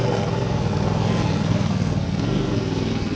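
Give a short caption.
Laden adventure motorcycle's engine revving hard under load as the bike is forced up a steep forest track.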